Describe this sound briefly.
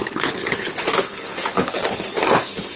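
A cardboard product box being opened by hand.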